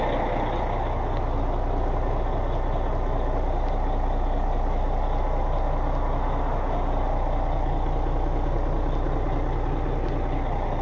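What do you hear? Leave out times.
Caterpillar C15 straight-six diesel idling steadily in a Kenworth T600 soon after a cold start.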